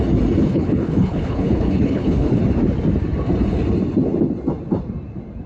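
Class 150 Sprinter diesel multiple unit passing close by, a loud steady rumble broken by the clickety-clack of its wheels over the rail joints. The last wheel clicks come about five seconds in, then the sound drops away as the rear of the train passes.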